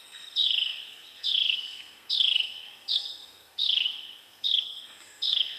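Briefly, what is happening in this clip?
Songbird calls in two runs.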